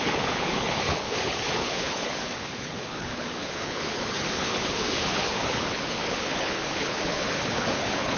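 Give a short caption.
Ocean surf breaking on the beach.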